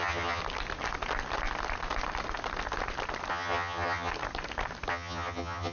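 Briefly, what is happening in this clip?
A crowd applauding.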